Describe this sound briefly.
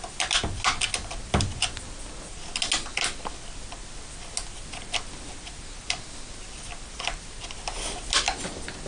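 Irregular small clicks and knocks of metal and plastic parts being handled and pressed into the plastic housing of a Makita DUC356 cordless chainsaw as the chain-brake connecting plate and its spring are fitted.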